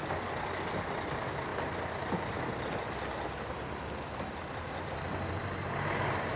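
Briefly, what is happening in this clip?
Engine of a heavy multi-axle military truck running steadily as it drives through shallow water onto a floating bridge.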